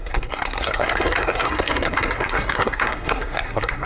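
A group of people clapping, many overlapping hand claps that build up soon after the start and thin out near the end, over a low steady rumble.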